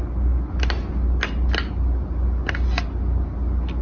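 Plastic trigger and button clicks of a handheld infrared thermometer gun: about six sharp clicks, some in close pairs, as the laser is switched on and off.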